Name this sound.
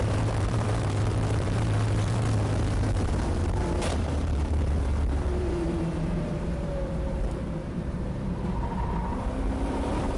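car engine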